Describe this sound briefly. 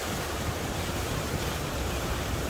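Floodwater rushing and splashing against a vehicle as it drives through a deeply flooded street, pushing up a bow wave, with wind buffeting the microphone. A steady wash of noise with a low rumble underneath.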